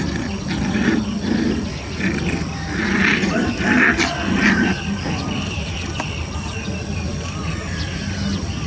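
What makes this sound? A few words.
dog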